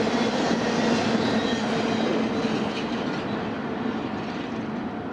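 Intermodal freight train cars loaded with containers and truck trailers rolling past: the steady rumble and rattle of their wheels on the rails, fading from about halfway through as the end of the train moves away.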